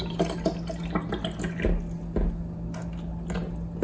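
Water poured from a plastic bottle into clear plastic cups, splashing and trickling in small, irregular splashes.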